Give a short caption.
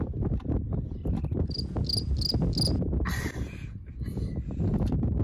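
Wind buffeting the microphone with a steady rough rumble.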